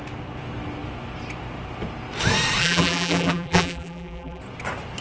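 Cordless drill driving a 1.5-inch screw into cement board: about halfway through, the motor spins up with a rising whine for about a second and a half as the screw goes in, then stops with a sharp click.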